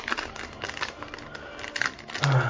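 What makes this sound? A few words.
foil wrapper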